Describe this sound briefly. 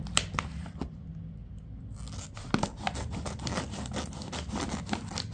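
A plastic pouch of rabbit pellets crinkling as it is handled.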